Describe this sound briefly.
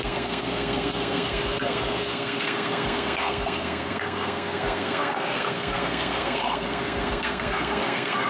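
Spiced oil and chilli paste sizzling and bubbling in an aluminium stockpot while a metal ladle stirs it, with scattered crackles and ladle clinks against the pot. A steady hum runs underneath.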